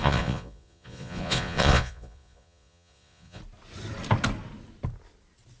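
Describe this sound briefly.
Small drawer slid open and shut again and again: about seven short sliding rumbles, each ending in a sharp knock as the drawer hits its stop.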